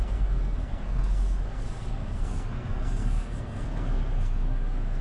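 Mahindra Thar 4x4's engine running with a steady low rumble as the vehicle drives through water and mud.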